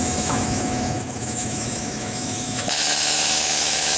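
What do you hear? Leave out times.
Gas-shielded wire-feed (MIG) welding on steel plate, a steady crackling sizzle, cut together with a stretch of a pneumatic needle scaler rattling against the weld to knock off slag and spatter.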